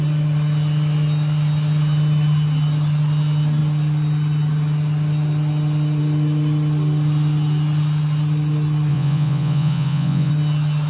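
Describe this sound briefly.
Mirka random orbital sander running steadily with an even hum and hiss as it is worked over a cured epoxy resin tabletop.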